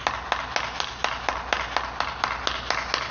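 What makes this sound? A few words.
hand clapping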